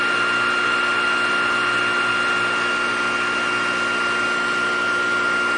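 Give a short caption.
Hot air rework station blowing hot air onto surface-mount components: a steady rush of air with a constant high whine.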